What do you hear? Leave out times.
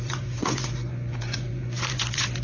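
Cardboard box and plastic packaging being handled as a camera kit is unpacked.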